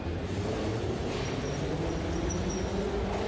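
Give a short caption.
Kyiv Metro train moving along the station platform as it comes in, with a steady rumble of wheels and motors.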